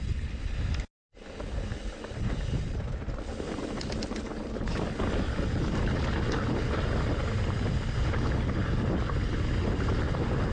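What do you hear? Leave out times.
Wind buffeting the microphone of a camera riding along on a mountain bike, mixed with the rumble and rattle of tyres on a dirt and rock trail.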